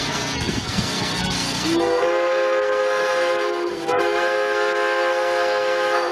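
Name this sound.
steam whistle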